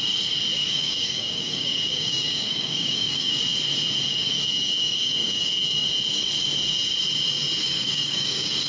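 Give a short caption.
Twin Klimov RD-33 turbofans of a MiG-29 running with a steady high-pitched whine as the jet rolls along the runway.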